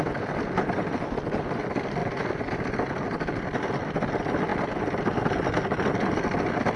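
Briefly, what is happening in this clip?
Small wooden dog cart rolling on asphalt behind a trotting dog: a steady, rattling rumble from its wheels.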